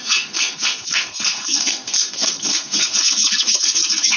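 A small terrier's front paws scratching rapidly on a rug as it digs, at about four strokes a second at first, then faster and more even after about three seconds.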